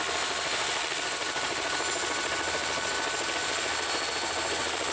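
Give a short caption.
Sikorsky S-58-type helicopter running on the ground with its rotors turning, giving a steady rapid blade chop over the engine noise.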